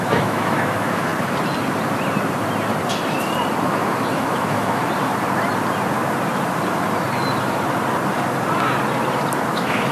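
Steady outdoor background hiss with a few faint, short high chirps, about three and a half seconds in and again near the end.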